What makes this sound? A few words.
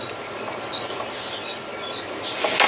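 hose handling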